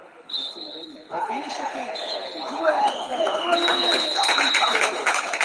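Referee's pea whistle blown three times, the third blast the longest: the traditional triple whistle that ends the match. Players' shouts go on throughout, and hand clapping starts about three and a half seconds in.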